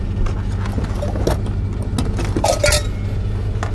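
Metal carabiner clips clicking and clinking as a cargo storage net is hooked onto a car's luggage-area tie-down hooks. There are a handful of sharp clicks, the loudest cluster near three seconds in, over a steady low hum.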